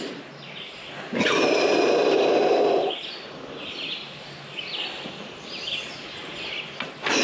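A person's long, loud breath out, like a sigh, starting about one and a half seconds in and lasting nearly two seconds, with faint rustling around it.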